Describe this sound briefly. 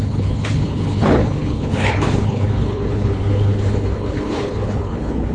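A steady low mechanical hum with a few short knocks or clicks on top.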